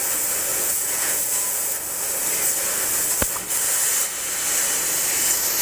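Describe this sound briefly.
1 kW fiber laser cutting machine cutting lettering into sheet metal, its cutting head giving a steady hiss.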